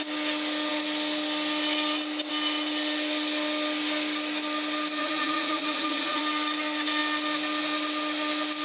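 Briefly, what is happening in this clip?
LH-8101 CNC router's spindle running at speed: a steady high hum over an even hiss, unchanging throughout.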